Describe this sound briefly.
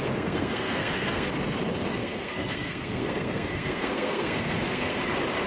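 McDonnell Douglas MD-11F freighter's jet engines running in a steady roar as the aircraft rolls out down the runway just after touchdown.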